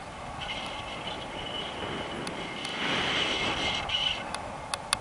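Wind rushing over the camera microphone in flight under a tandem paraglider. Through the middle a high steady whistling tone rises and grows louder, then stops, and a few sharp clicks follow near the end.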